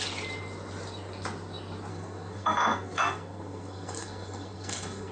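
Wire whisk clinking against a glass mixing bowl as batter is whisked: a few scattered clinks, the loudest two close together about three seconds in, each ringing briefly.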